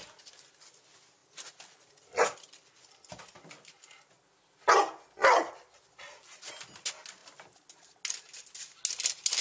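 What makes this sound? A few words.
dog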